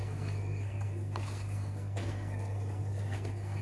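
A steady low hum, with a few brief soft rustles and taps of stiff paper sheets being handled.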